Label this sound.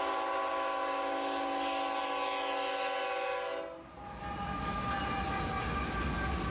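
train horn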